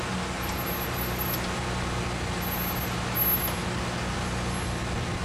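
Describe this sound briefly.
Jeep Cherokee XJ engine running steadily at low revs as the Jeep crawls over boulders, with a few faint clicks.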